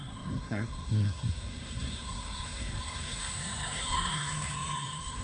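Electric motor and propeller of an E-flite PT-17 radio-controlled biplane flying past, a thin steady whine that grows louder as it approaches. About four seconds in, the whine rises in pitch as the throttle goes up.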